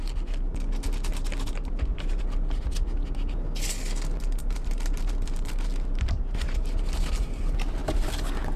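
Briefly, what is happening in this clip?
Parchment paper and the butter's foil wrapper rustling and crinkling as sheets are slid between slices of a butter block with a knife, with light scraping and tapping on a wooden cutting board.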